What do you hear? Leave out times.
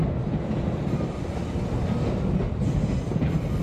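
Electric trains moving on the rails close by: wheels clacking over rail joints.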